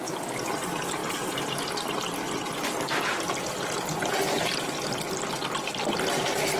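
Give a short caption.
Water spraying and splashing into the clear plastic housings of a multi-stage water filter as the system fills for the first time.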